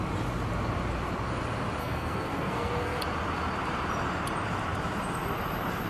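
Steady city street traffic noise, an even wash of passing vehicles with no single event standing out.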